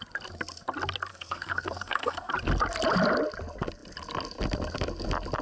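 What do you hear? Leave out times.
Water sloshing, gurgling and splashing over a speargun-mounted camera housing as it moves between underwater and the surface, with bubbles, under a steady faint high hiss.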